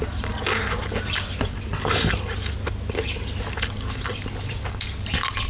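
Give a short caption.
Close-up eating sounds: crisp bites into raw vegetables and wet chewing of beef larb.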